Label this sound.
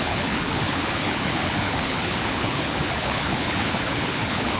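rushing water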